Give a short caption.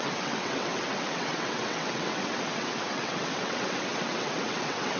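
Fast mountain stream rushing over boulders.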